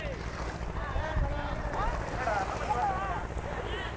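Wind buffeting the microphone with a low rumble, while men's voices call out in the distance.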